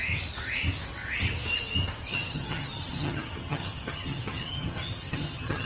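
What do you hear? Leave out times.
Small birds chirping and calling in the background, a steady run of short rising and falling chirps.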